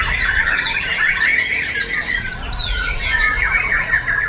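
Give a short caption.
Caged white-rumped shamas singing, a dense tangle of fast whistled phrases and chattering.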